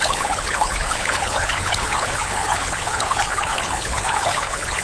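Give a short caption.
Water trickling and bubbling, a steady babble with many small drips and plops.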